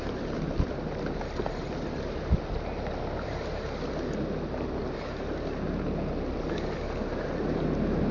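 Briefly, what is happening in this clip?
Wind on the microphone and water around a small boat, over the low steady hum of the boat's idling motor.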